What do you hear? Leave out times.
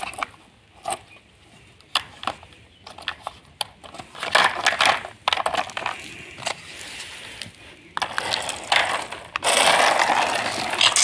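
Small plastic RC stunt car driving and tumbling over pavement: its hard plastic wheels and body clattering and scraping.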